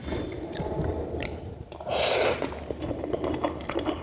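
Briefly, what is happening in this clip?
Close-miked eating sounds: wet chewing of mouthfuls of macaroni in a creamy sauce, with a wooden spatula scraping and clicking against the pan as more is scooped up.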